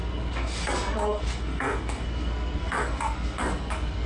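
Table tennis rally: a ping-pong ball clicking off the paddles and the table, about four sharp clicks a little under a second apart.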